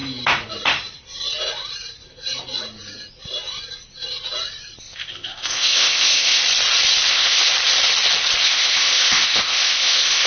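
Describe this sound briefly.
Small sor puti fish sizzling loudly in hot oil in an aluminium kadai.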